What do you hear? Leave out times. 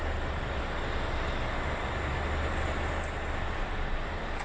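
Scania R440 tractor unit's inline-six diesel engine idling steadily, a constant low drone, with a few light knocks of the camera being handled as it moves into the cab.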